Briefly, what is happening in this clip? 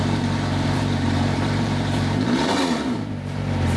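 McLaren 720S Mansory's twin-turbo V8 idling steadily through its exhaust.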